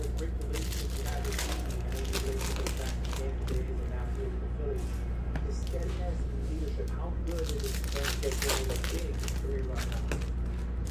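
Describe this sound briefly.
Foil wrappers of 1996-97 Fleer basketball card packs crinkling and tearing as they are opened by hand, in irregular bursts of rustling, over a steady low hum.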